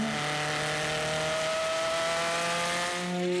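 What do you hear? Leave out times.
Lancia LC1's turbocharged four-cylinder engine at full throttle on track. Its note climbs with the revs and drops back sharply several times, as at upshifts.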